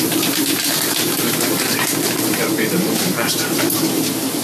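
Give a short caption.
Light clicks and knocks of kitchen handling over a steady low hum.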